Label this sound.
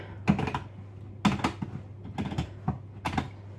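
tin opener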